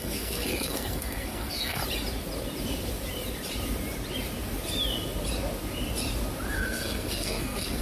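Small birds chirping in scattered short calls and brief whistles over a faint, steady background of outdoor noise.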